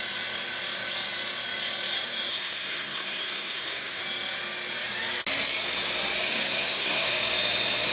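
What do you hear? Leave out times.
Table saw running steadily and cutting through a stack of 3/4-inch Baltic birch plywood boards, a steady saw noise with no speech over it.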